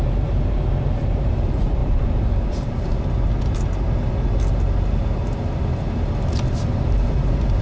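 Vehicle driving: a steady low rumble of engine and tyres, with a few faint light ticks over the top.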